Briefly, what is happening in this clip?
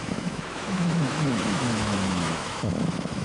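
Chihuahua puppy vocalizing in its sleep: a run of low grumbles and whimpers, most sliding downward in pitch, with surf washing in the background.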